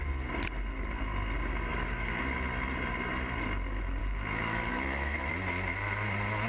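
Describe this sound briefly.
2022 Husqvarna TE300i's 300 cc two-stroke engine running as the bike is ridden, its pitch rising and falling with the throttle.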